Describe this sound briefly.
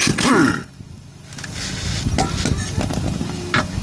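A socket wrench running a lower control arm mounting bolt into a car's subframe: irregular metallic clicks and scrapes over a steady low hum.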